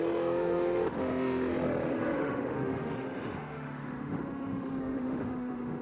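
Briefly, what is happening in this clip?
Supercharged V8 of a 2003 Mustang SVT Cobra, running a full aftermarket exhaust, accelerating hard at full throttle.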